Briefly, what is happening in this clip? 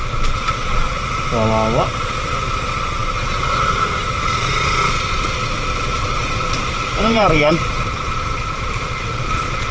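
Motorcycle riding along a road in traffic.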